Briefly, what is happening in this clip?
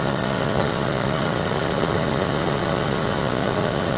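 Yamaha MT-09's inline three-cylinder engine running at a steady cruise.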